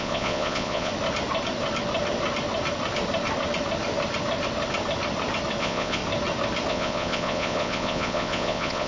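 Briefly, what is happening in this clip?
A mechanical clock ticking quickly and evenly, over a faint steady hum.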